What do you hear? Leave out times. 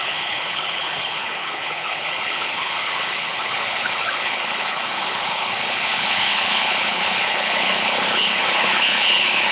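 Small motorcycle engines passing close by, one after another, over the steady whine of an Airbus A320's jet engines at taxi power.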